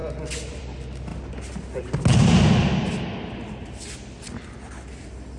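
A judoka thrown with kouchi gari landing on the tatami in a breakfall: one loud slapping thud a little over one and a half seconds in, echoing through the large hall as it dies away over about a second and a half.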